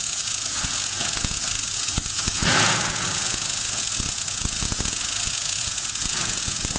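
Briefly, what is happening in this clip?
MAG (gas metal arc) welding arc running continuously on a vertical-up keyhole root pass in steel plate at about 18 volts: a steady sizzling hiss with fine, dense crackle, the sound of short-circuit transfer.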